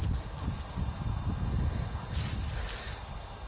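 Wind buffeting the microphone: a low, uneven rumble that rises and falls through the whole stretch.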